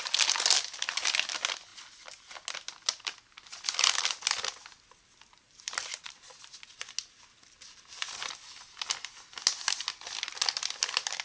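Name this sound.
plastic bag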